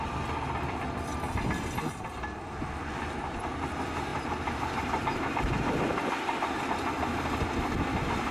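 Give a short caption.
Crawler bulldozer working.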